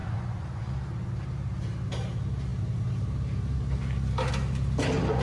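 2004 Ford Mustang V6 running steadily at idle through a true dual exhaust with Flowmaster Flow FX mufflers, factory catalytic converters and resonated tips, giving a low, even drone.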